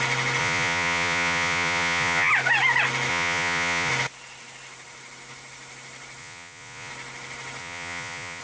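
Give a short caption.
A small motor starts with a knock and runs steadily with a hum and a hiss.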